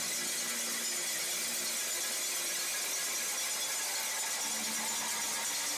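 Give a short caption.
A stadium crowd ringing cowbells en masse: a loud, continuous metallic clatter with no breaks.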